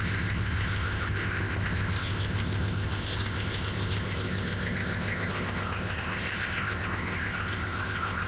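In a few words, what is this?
diesel locomotive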